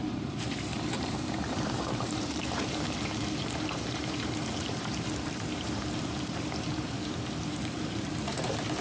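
Raw-cut potato fries sizzling and crackling in the hot oil of a deep fryer, the crackle starting suddenly about half a second in as the basket goes into the oil and then running on steadily. A steady low hum sits underneath.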